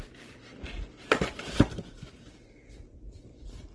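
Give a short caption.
Cardboard Bowman Mega Box of baseball cards being opened by hand: the lid flap and inner tray rustle and scrape.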